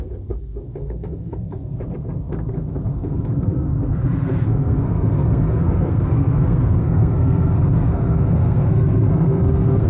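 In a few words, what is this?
car wash dryer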